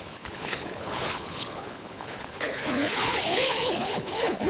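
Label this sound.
tent zipper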